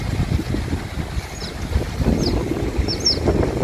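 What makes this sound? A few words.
wind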